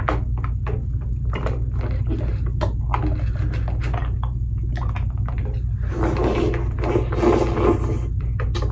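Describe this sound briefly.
Wet smacking and squelching mouth sounds from a face pushed into a pan of whipped cream, the mouth hunting for lollipops buried in it. There is a run of short clicks first.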